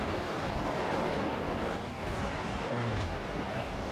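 Steady rushing noise of wind on the microphone, easing slightly about two seconds in.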